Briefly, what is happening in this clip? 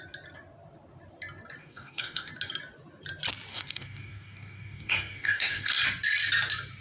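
Bamboo wind chime.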